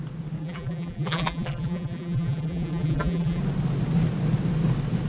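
Empty aluminium soda can crushed in one hand, giving scattered faint crinkles and clicks, with a small cluster about a second in, over a steady low hum.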